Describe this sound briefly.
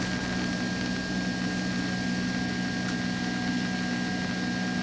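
Cabin noise of a Boeing 767-300ER at takeoff power.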